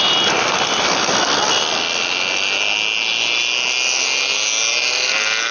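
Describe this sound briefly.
Several motorcycle engines running at speed alongside the horse carts, with wind rushing past the microphone of a moving bike.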